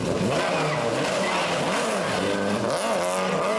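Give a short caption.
Historic rally car engines revving hard, the pitch climbing and dropping again and again through gear changes as cars pass one after another.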